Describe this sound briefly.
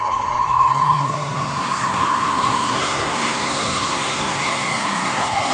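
1980s Buick Regal's engine revving hard, rising and falling in pitch.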